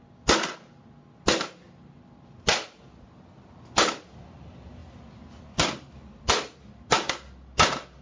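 A long pole smacking down on a box on a stool, nine sharp hits at uneven spacing of about one a second, with a longer gap near the middle. The box is being struck to break it open.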